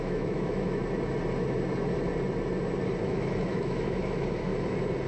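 Steady in-flight cabin noise of the Piper M500's single Pratt & Whitney PT6A turboprop engine and propeller: an even rumble with a low hum, plus a faint thin high tone.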